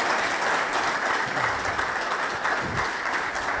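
Audience applauding, a steady wash of many hands clapping that begins to fade near the end.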